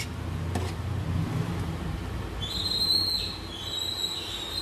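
A slotted metal spoon knocking against a large aluminium pot as steamed biryani rice is turned over, twice in the first second, over a steady low rumble. A thin, wavering high whine comes in about halfway and keeps going.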